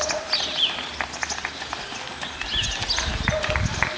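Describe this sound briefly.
Runners' footsteps slapping on asphalt as they pass close by, over small birds chirping throughout.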